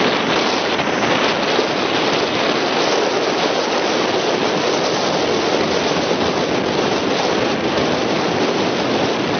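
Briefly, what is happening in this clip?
Steady rush of strong wind blowing across the microphone, mixed with choppy surf.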